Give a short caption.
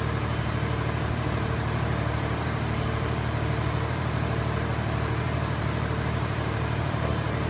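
Scrap car shell baler's hydraulic power unit running steadily while its grab arm works, with a constant low hum and a pulsing tone.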